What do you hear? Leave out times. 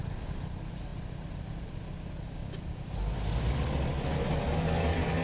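Vespa scooter engine idling with a low rumble.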